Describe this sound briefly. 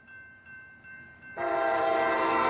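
Amtrak Talgo passenger train sounding its horn for a grade crossing.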